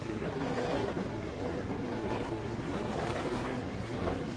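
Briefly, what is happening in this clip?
CN diesel freight locomotive passing close by under power: its engine drones steadily.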